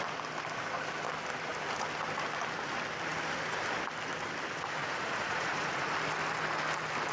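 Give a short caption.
Many soldiers' boots tramping and crunching on packed snow as a marching column passes, a dense, even crackle.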